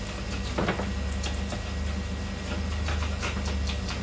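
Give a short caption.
Kitchen knife cutting eel fillet, clicking and tapping against a wooden cutting board: scattered irregular clicks and knocks.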